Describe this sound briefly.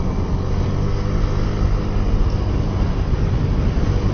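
Honda Click 125 scooter under way, its single-cylinder engine running beneath a steady low rush of wind on the microphone.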